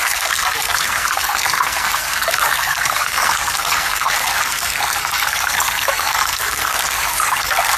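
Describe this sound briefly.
River water flowing steadily, with many small splashes and trickles through it.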